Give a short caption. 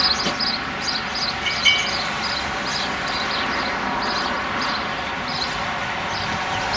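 A narrowboat's diesel engine running steadily, with birds chirping over it.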